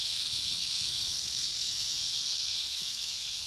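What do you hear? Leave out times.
Snake hissing: a continuous breathy hiss.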